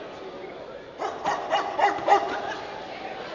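Men barking like dogs, the Omega Psi Phi fraternity's "Que" bark: a quick run of four or five short, sharp barks about half a second in, over crowd chatter.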